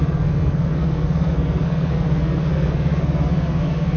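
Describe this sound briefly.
Steady low mechanical drone, like an engine running.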